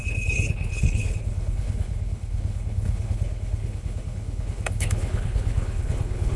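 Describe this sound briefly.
Touring motorcycle engine running at cruising speed with road and wind noise.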